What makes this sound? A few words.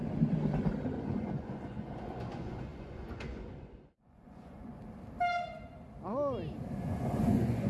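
train horn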